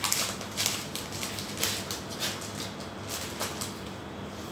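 Soft, irregular rustling and light clicks of things being handled on a table, a string of brief crinkly sounds.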